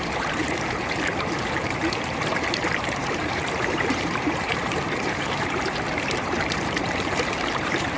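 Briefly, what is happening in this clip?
Shallow mountain stream rushing steadily over a rocky bed, a constant splashing rush of water.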